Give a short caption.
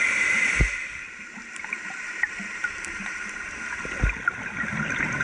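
Scuba diver's regulator underwater.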